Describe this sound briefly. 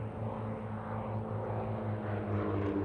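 A pair of Van's RV-7 and RV-8 light aircraft flying close-formation aerobatics, their piston engines and propellers droning together. The pitch falls and rises again and again as they climb, dive and pass.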